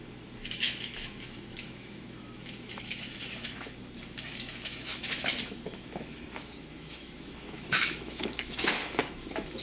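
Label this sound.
ferret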